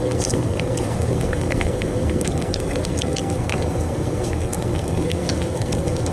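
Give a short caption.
A cat licking and lapping purée from a squeezed treat tube: a busy run of small wet clicks and smacks, over a steady low hum.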